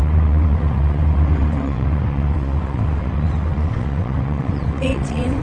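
Steady low outdoor rumble of background noise, with faint speech about four and a half seconds in.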